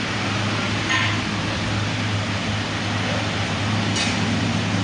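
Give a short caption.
Mortuary cabinet's refrigeration unit running: a steady low hum with fan noise.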